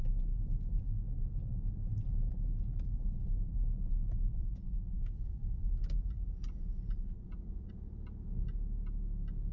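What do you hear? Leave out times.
Jaguar XF's 3.0-litre V6 diesel heard from inside the cabin while driving slowly: a steady low rumble of engine and road noise, with scattered light clicks and ticks.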